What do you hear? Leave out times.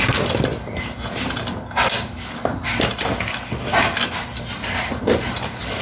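Allen key and wrench clicking and clinking against a steel bolt and nut as it is tightened on a metal buggy frame.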